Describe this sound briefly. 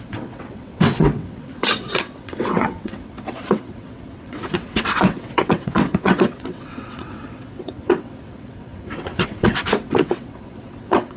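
Irregular knocks and clicks of a chef's knife cutting butternut squash on a wooden cutting board, with squash cubes set down on a metal sheet pan.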